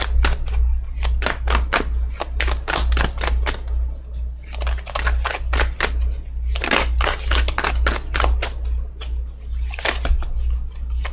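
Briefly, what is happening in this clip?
A deck of tarot cards being shuffled by hand: several runs of quick card flicks and snaps with short pauses between them. A low steady hum runs underneath.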